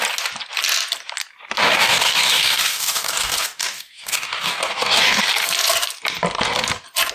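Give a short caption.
Clear slime kneaded and squeezed by hand with in-shell sunflower seeds.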